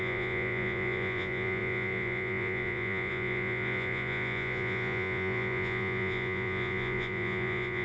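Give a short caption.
Trail motorcycle engine running at a steady cruising speed.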